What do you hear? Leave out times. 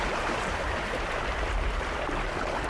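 Shallow water washing and lapping at a sandy shoreline, a steady rushing wash with a low rumble underneath.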